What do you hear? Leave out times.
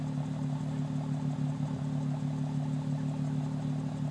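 Fourth-generation Nissan Maxima's V6 engine idling steadily at the exhaust while it burns off Seafoam engine cleaner.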